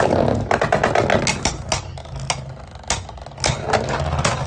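Two Beyblade spinning tops colliding in a plastic stadium: a quick run of sharp clacks in the first two seconds, then single clacks about every half second.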